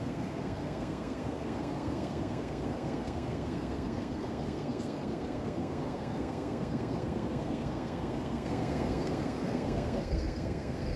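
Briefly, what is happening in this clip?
Steady rush of flowing water, an even, unbroken noise.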